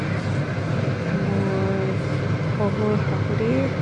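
A steady low machine hum, with faint voices in the background near the end.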